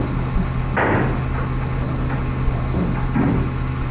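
Steady low hum of an old recorded lecture, with a short knock about a second in and a fainter one a little after three seconds.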